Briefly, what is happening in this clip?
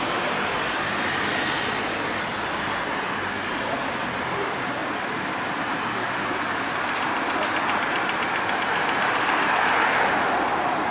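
Shonan Monorail rubber-tyred suspended train running away along its elevated track, a steady running noise mixed with street traffic.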